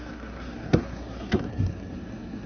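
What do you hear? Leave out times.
A car's rear door being opened.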